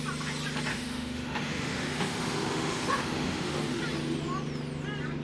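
Steady low electric hum of a corded hand drill's motor, with a few short, high chirping calls over it.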